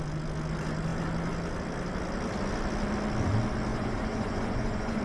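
Lyric Graffiti e-bike riding along: a steady motor hum that rises a little in pitch about halfway through, over wind and road noise.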